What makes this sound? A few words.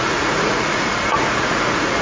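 billiard balls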